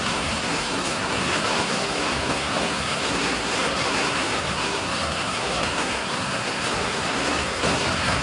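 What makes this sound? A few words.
rain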